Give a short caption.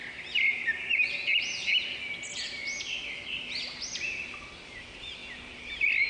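Wild birds singing and calling.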